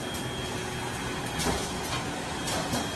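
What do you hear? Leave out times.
PE liner inserting, cutting and sewing machine for PP woven sacks running in production, a steady mechanical din with a constant high whine.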